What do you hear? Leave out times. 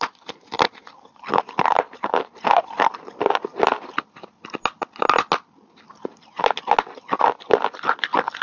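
A person biting and chewing pieces of a baked clay pot.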